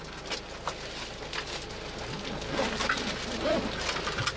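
Minibus driving along a lane, heard from inside the cabin: a low, steady engine drone and road noise with scattered clicks and rattles.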